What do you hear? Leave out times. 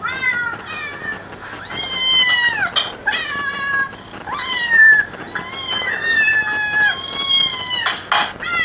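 Kittens meowing over and over, a long series of high-pitched meows that each rise and fall in pitch.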